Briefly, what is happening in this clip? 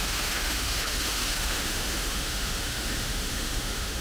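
Rushing water, a steady hiss with a low rumble underneath.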